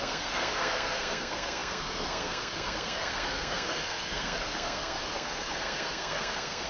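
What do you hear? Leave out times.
Pinaisara Falls, a tall waterfall on Iriomote, pouring onto the rocks at its foot.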